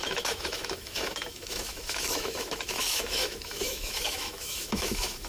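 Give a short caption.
Telescopic aluminium pole being pushed up by hand, its sections scraping and clicking against each other as they extend, with scattered knocks from the grip.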